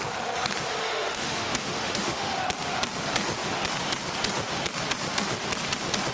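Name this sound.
fireworks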